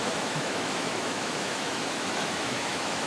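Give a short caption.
Steady rush of water flowing down a raft ride's flume and churning through its white-water channel.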